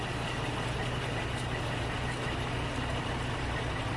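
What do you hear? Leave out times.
A truck engine idling steadily close by.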